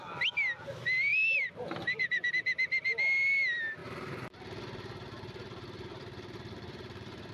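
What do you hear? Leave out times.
Loud, high whistling: a run of quick short chirps.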